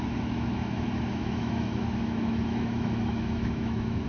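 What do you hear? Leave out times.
Heavy diesel engines of excavators and dump trucks working together, with the engine note rising and falling as they load.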